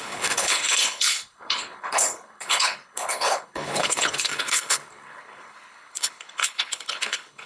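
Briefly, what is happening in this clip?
Steel parts handled and set down on a steel-topped workbench.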